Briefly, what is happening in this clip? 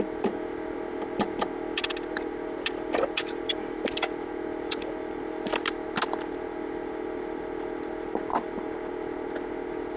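Irregular clicks, taps and knocks of tools and parts being handled.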